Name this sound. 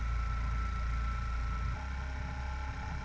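outboard motor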